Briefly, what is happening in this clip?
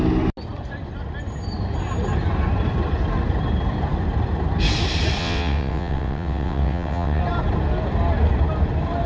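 A single-deck diesel bus pulling away.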